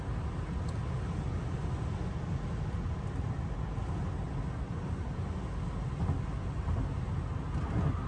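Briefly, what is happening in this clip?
Steady road and wind noise inside the cabin of a 2001 Nissan Maxima GLE cruising on the freeway at about 75–80 mph: a constant low rumble of tyres and engine with wind noise, at an even level throughout.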